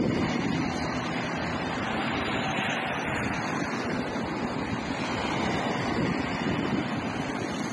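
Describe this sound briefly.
Steady rushing noise of wind on a phone microphone, mixed with traffic on a wet road.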